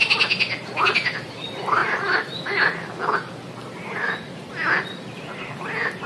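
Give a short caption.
Summer swamp ambience of frogs and birds calling: a busy mix of short chirps and trills.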